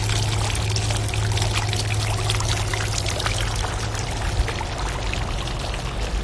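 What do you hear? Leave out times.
Steady running, splashing water, as from a small garden fountain, with a low steady hum underneath.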